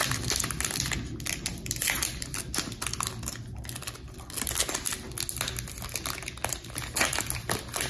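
Foil wrapper of a Pokémon trading-card booster pack crinkling and tearing as fingers peel it open, an irregular run of crackles.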